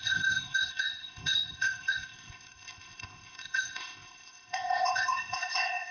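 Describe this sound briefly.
Metal livestock bells clanking irregularly as the animals wearing them move. At least two bells of different pitch ring in uneven runs.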